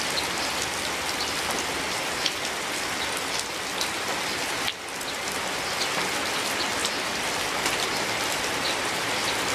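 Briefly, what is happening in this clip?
Steady heavy rain falling on a garden and pouring off a roof edge: a dense, even hiss dotted with individual drop ticks.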